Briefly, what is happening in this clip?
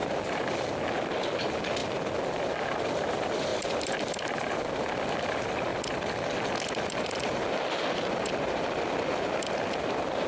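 Mountain bike riding down a muddy lane: wind buffeting the microphone and tyre rumble, with frequent sharp clicks and rattles from the bike.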